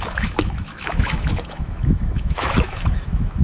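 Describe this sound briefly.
A hooked fish thrashing and splashing at the water's surface beside a kayak. There are several splashes.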